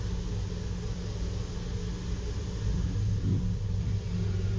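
Mazak HCR-5000 5-axis horizontal machining center running: a steady low hum with a hiss of coolant spray over it.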